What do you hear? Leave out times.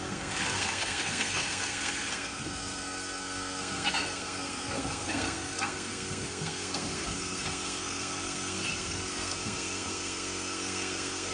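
Mondo & Scaglione F.I.I.N.1 case-packing machine running: a steady mechanical hum with several held tones, long stretches of hiss, and scattered clacks and knocks from its mechanism.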